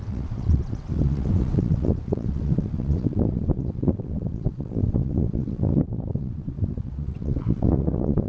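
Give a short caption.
Wind buffeting the microphone in gusts, a low rumble that comes and goes.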